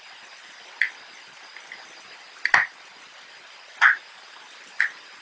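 Four short, sharp clicks of a precision screwdriver tip prying and catching at the plastic front cover of a Canon AF35M II camera, with a couple of fainter ticks between; the click about halfway through is the loudest.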